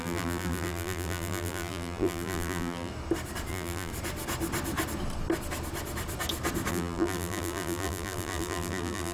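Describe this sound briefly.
Colored pencil scratching steadily across paper in quick back-and-forth shading strokes, with frequent short sharp ticks.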